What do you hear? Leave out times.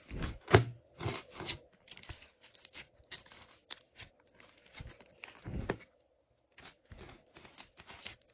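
Hands squishing, pressing and stretching a large mass of glossy glitter slime in a glass dish, making clusters of sticky crackling and popping clicks with short pauses between them.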